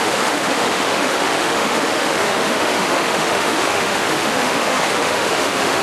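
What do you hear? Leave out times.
River water rushing steadily over shallow rocky riffles.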